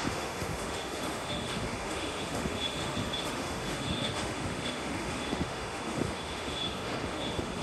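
Construction-site and street ambience: a steady low rumble of machinery and traffic, with wind buffeting the microphone. Short, high warning beeps from construction machinery sound on and off throughout.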